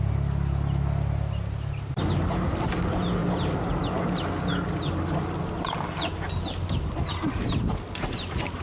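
Chickens clucking, with repeated short high cheeps that fall in pitch, several a second, over a steady low hum.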